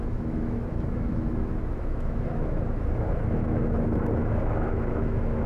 Chemin de Ceinture du Lac Inférieur, Paris, France - (362) Soundscape of Bois de Boulonge
Recording near the water - ducks, dogs, people running.
ORTF recording made with Sony D100